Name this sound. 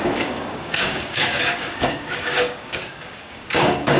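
machine, crusher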